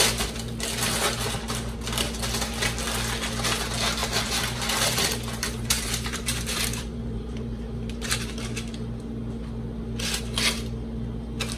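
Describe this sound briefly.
Paper cookie bag and its pleated paper sleeve rustling and crinkling as cookies are pulled out by hand, with a few sharper crackles, over a steady low hum.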